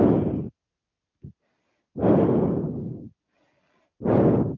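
A woman breathing out heavily three times, about two seconds apart, the middle breath the longest. These are long sighing exhalations as she recovers in child's pose after holding a plank.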